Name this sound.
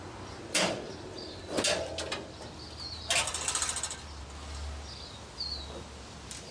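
car hood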